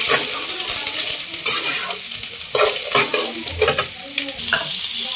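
Chopped onion and green capsicum sizzling in hot oil in a kadhai while a steel spatula stirs them. The spatula scrapes and knocks against the pan several times over a steady sizzle.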